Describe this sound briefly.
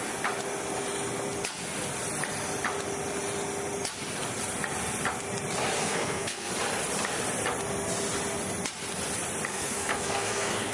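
Bartelt IM714 horizontal form-fill-seal pouch machine running.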